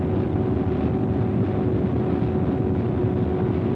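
Racing car's engine held at one steady high note at full throttle on a long straight, heard from on board, under heavy wind and road noise.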